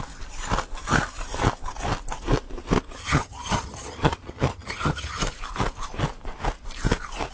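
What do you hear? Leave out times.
Close-miked biting and chewing of hard frozen ice: a dense run of crisp, irregular crunches.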